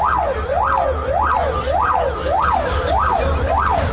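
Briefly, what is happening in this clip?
Ambulance siren in a fast yelp.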